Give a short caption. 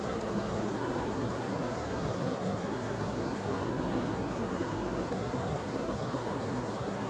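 Mountain torrent rushing steadily, a loud, even wash of fast-flowing water.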